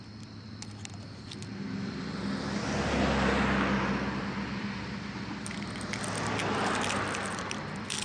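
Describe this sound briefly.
Road traffic passing one car after another, each a rising and falling whoosh of tyre and engine noise, over a low steady hum. Faint small clicks come through now and then.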